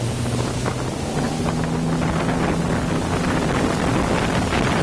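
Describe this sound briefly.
Tow boat's engine accelerating for a barefoot water-skier's deep-water start.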